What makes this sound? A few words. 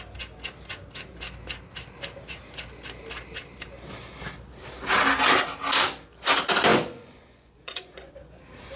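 ratchet wrench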